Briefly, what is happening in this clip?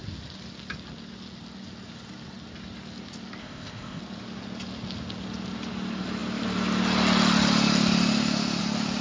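Road traffic noise heard while moving along a road.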